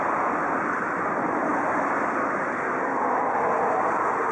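Steady rushing hiss from the DR Class 18 201 steam locomotive as it stands in steam on the turntable, mixed with the murmur of a large crowd.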